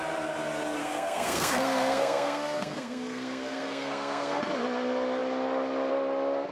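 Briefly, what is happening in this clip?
Lancia Delta S4's twin-charged four-cylinder rally engine accelerating hard.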